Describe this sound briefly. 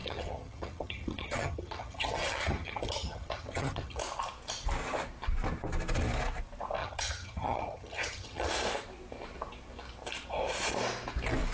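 Close-miked eating: chewing and biting into a soft, cheese-filled bun topped with meat floss and seaweed, with many short clicks and snaps from the mouth and the tearing bun.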